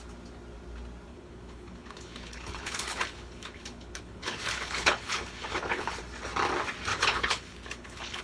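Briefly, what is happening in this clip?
Pages of a large picture book being turned and handled.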